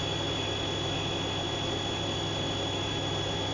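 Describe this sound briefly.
Mazak CNC lathe spindle running with a steady hum and a constant high whine while a carbide insert turns a metal part dry, with the coolant shut off.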